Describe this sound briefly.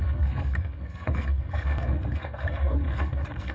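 Wind buffeting the microphone over the steady rush and splash of waves against a Laser dinghy's hull as it sails hard through choppy water.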